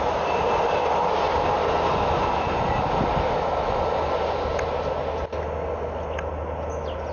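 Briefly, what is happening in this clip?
Bombardier TRAXX Class 386 electric locomotive and its 15-coach passenger train passing close at speed.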